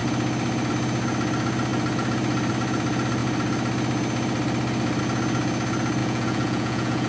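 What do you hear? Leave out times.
Candy front-loading washing machine on its 1600 rpm final spin, the drum turning at a steady high speed with an even, unchanging hum and drone.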